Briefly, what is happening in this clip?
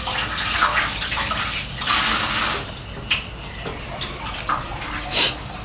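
Leafy vegetable stems rustling and snapping as leaves are stripped off by hand.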